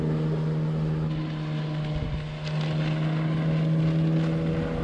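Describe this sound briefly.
Small outboard motor on an inflatable boat running steadily at towing speed, a steady drone.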